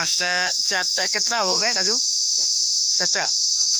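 Insects in the trees droning in a steady high-pitched chorus without a break.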